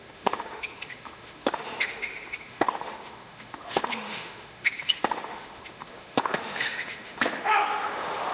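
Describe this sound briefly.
Tennis ball struck back and forth in a long baseline rally on a hard court.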